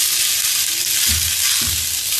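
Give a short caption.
Rice and vegetables sizzling in a hot non-stick wok on high flame, with a wooden spatula scraping and knocking against the pan as it stirs and tosses the rice.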